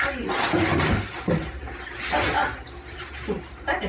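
Plastic air-pillow packing rustling and crinkling in irregular bursts as it is pulled out of a cardboard box.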